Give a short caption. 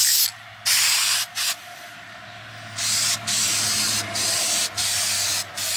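Aerosol can of Rust-Oleum Farm & Implement spray paint, first shaken so its mixing ball rattles in a few short clicking runs.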